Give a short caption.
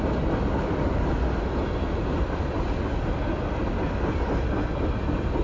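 Cars of a manifest freight train, tank cars and covered hoppers, rolling past close by: the steady noise of steel wheels running on the rails.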